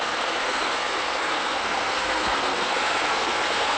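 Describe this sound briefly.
Steady rush of falling water, a waterfall splashing into a pool.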